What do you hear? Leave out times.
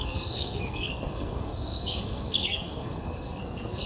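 Field ambience: a steady high-pitched insect drone with many short bird chirps and calls throughout, over a low rumble.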